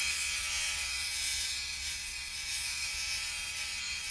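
A steady, even electric buzz with many fine tones and a faint hiss, unchanging throughout, with no other events.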